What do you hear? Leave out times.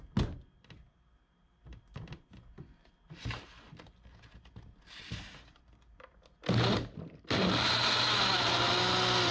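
Scattered knocks and clatter of kitchen handling.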